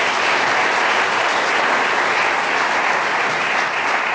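Large seated audience in a big hall applauding steadily, welcoming a speaker to the lectern.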